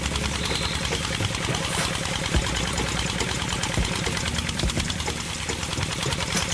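A small engine running steadily with a rapid, even chugging, sounding for the model diesel-engine water pump as it pumps water.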